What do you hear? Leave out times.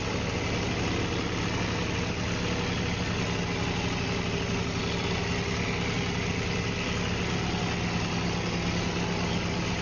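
Tractor engine sound, running steadily at idle.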